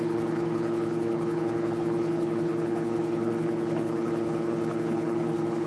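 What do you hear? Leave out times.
RAF 2000 gyroplane's engine and pusher propeller running steadily in level cruise, heard from on board. A constant, unchanging engine note with no change in power.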